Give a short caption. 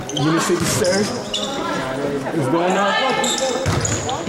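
Volleyball play in a school gym: players' and spectators' voices echoing in the hall, with ball strikes and thuds of players on the wooden court.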